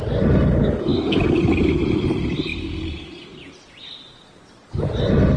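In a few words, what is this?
lion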